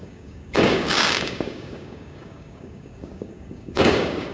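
Two aerial fireworks bursting in the sky, one about half a second in and another about three and a half seconds in, each a sudden bang that trails off over about half a second.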